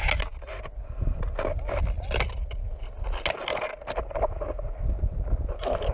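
Branches and leaves brushing and scraping against a body-worn camera and gear while pushing through dense brush, with several sharp scrapes or snaps, about four in all, over a constant low rumble on the microphone.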